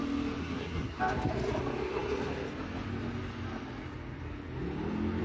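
Street traffic noise: a steady rumble of vehicles, with an engine rising in pitch as a vehicle speeds up about four and a half seconds in.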